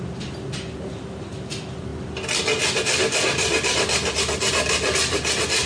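Whole nutmeg grated on a rasp grater: quick, even scraping strokes, about five or six a second, starting a little over two seconds in.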